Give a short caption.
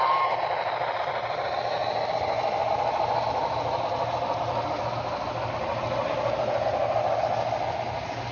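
HO-scale model steam train, a Broadway Limited Southern 610 with passenger cars, running past with a steady mechanical rumble of wheels on track and the locomotive's onboard sound.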